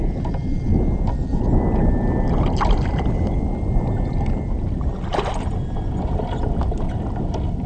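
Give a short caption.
Water lapping and sloshing against a kayak hull under a steady low rumble.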